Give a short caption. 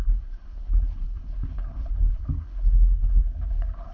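Muffled underwater sound of water moving around the camera: an uneven low rumble with scattered small clicks and knocks.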